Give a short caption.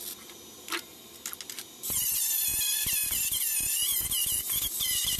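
MIG welder crackling in short tack-weld bursts on thin rusted sheet steel of a wheel-arch patch.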